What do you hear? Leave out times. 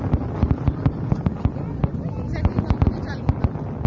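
Fireworks display.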